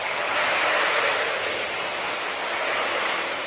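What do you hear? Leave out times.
Electric 1/8-scale off-road RC buggies (Tekno EB48) racing on a dirt track: the high whine of their brushless motors and gears rises and falls again and again as they accelerate and brake, over a steady rushing noise.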